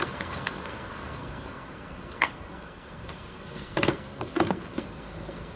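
A few short knocks and clatters of hoses and a small electric pump being handled and moved, over a steady background hiss.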